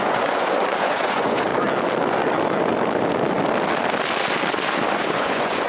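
Steady, loud rush of wind and road noise from a car driving at speed.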